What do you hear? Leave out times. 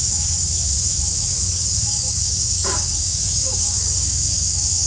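Steady high-pitched drone of insects, unbroken throughout, over a low background rumble.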